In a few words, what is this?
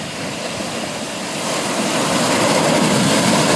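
ocean waves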